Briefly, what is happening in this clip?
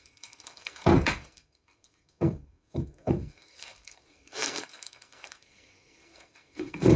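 Knocks and thunks of old wooden furniture being handled, cupboard doors and drawers opened and bumped.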